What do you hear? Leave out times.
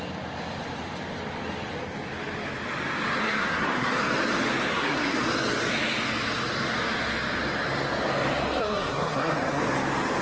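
Highway traffic: steady engine and tyre noise of road vehicles, swelling and easing as they pass.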